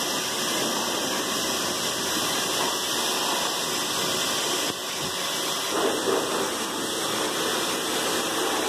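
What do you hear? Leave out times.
Pressure washer running, its water jet spraying onto a dirt bike's wheels.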